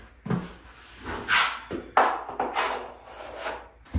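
Wide drywall knife drawn across drywall, spreading a thin final coat of water-thinned joint compound in several separate scraping strokes.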